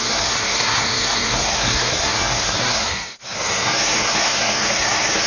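Waterfall pouring into a rock pool: a steady, dense rush of falling water. The sound cuts out for a split second about halfway through, then resumes.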